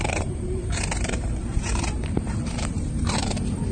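A dog chewing a dry rusk, with a crisp crunch roughly once a second.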